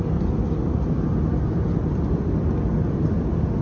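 Airbus jet airliner heard from inside the passenger cabin: a steady low rumble of engines and airflow, even and unchanging.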